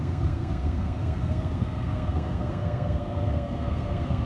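Sydney Trains B-set Waratah electric train pulling out of the platform: a steady low rumble of wheels and running gear, with a faint whine of several held tones from the traction motors.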